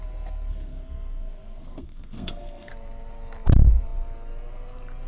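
A car door is opened and then shut with a loud thud about three and a half seconds in, with a few sharp clicks from the door and latch, over a steady hum.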